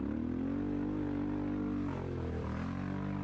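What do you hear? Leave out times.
ATV engine idling steadily.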